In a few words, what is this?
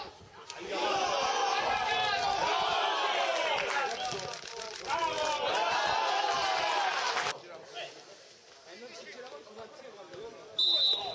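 shouting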